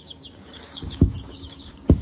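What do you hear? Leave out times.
A brood of two-week-old Black Onyx chicks peeping continually.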